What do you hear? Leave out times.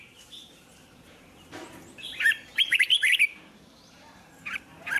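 Red-whiskered bulbul singing.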